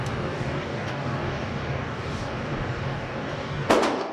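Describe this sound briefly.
Steady rushing background noise.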